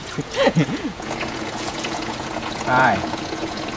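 Water pouring and trickling from a cooking pot, with brief voice sounds about half a second in and again around three seconds.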